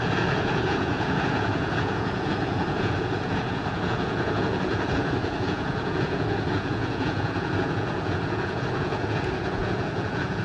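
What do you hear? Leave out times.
Geared steam locomotive working hard as it pulls a train away, exhaust chuffing.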